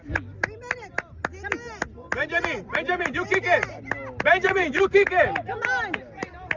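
Rapid rhythmic clapping, about three to four sharp claps a second, with several raised voices shouting along.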